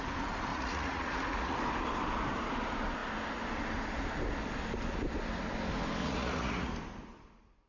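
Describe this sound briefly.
Steady rushing noise of a hardtail mountain bike rolling along beside a road: wind over the camera's foam cover and tyre noise, with car traffic alongside and a few light clicks from the bike.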